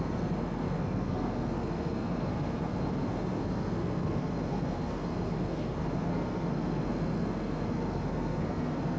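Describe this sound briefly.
Jet airliner cabin noise in flight: the engines and airflow make a steady, even rush with a faint thin high tone above it.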